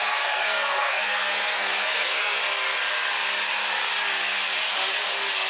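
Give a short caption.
Dodge Ram pickup's Cummins inline-six turbo diesel held at full throttle under heavy load, pulling a weight-transfer sled. It is a loud, steady drone that does not change in pitch.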